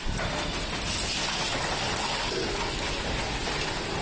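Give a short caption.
Fibrous water lily stalks being cut and stripped against the edge of a boti blade.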